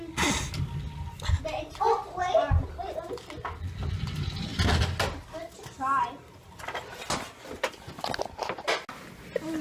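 Rubbing and knocking of a phone camera being handled against fabric, with a low rumble and several sharp knocks, while children's voices talk indistinctly in the room.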